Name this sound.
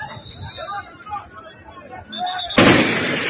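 gunshot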